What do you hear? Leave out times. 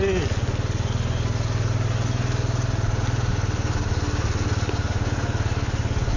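Small motorcycle's engine running steadily as it rides along a road, with wind buffeting the microphone in an uneven low rumble.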